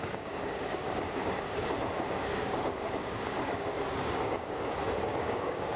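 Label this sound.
train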